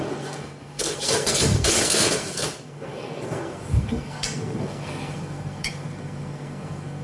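A metal spoon clinking and scraping against a small glass bowl of foamy yeast mixture for about two seconds, followed by a few faint clicks.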